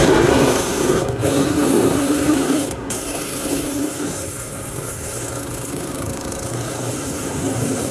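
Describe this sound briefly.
Wood lathe driving a homemade disc sander at about 1700 RPM, running with a steady hum.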